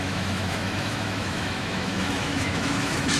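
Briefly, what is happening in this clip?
Double-stack container well cars of a freight train rolling past: a steady low rumble of wheels on rail.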